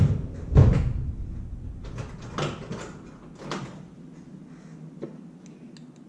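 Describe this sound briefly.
A small screwdriver prying and clicking at the black plastic motor gearbox housing of a Kwikset keyless deadbolt, with scattered sharp plastic clicks and taps.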